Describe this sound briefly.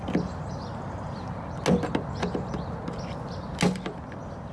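Plastic retaining clips on a Dodge Charger's spoiler mounting bracket snapping and clicking as they are pried and broken out with a screwdriver and pry bar. There are a handful of sharp, irregular snaps.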